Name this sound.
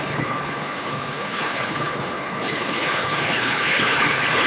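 machine hum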